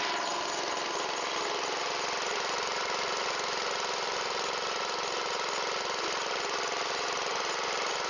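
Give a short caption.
Vintage Wheel Horse garden tractor's small engine running steadily as the tractor is driven.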